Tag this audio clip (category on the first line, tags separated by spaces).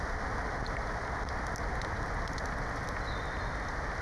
Soundscapes > Nature
meadow natural-soundscape phenological-recording soundscape